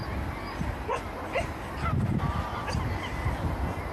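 Two short animal calls about half a second apart, each rising quickly in pitch, over a low rumble of wind on the microphone that swells loudest in the middle.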